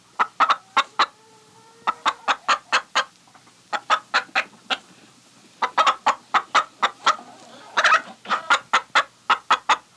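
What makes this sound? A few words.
chicken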